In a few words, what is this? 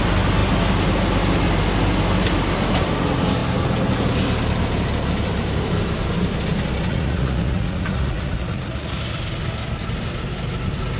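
truck engine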